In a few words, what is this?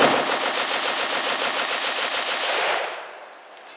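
rifle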